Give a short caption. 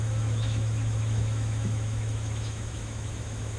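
Honeybees buzzing in flight around the microphone, with a steady low hum and a few bees passing close with a wavering buzz.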